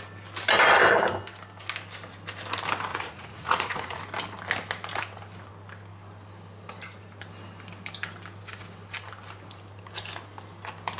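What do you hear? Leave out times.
Plastic vacuum-seal bag being slit open with a knife and crinkled while handled.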